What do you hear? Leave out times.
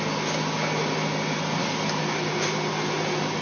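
Automatic tunnel car wash machinery running, heard through a viewing window: a steady hum of motors and pumps under water spray.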